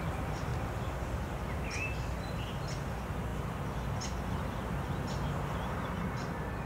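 Outdoor ambience: a steady, mostly low background noise with a few faint bird chirps.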